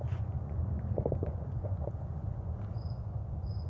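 Steady low rumble with a quick cluster of three sharp clicks about a second in, then three short, high, evenly spaced chirps near the end, typical of a cricket.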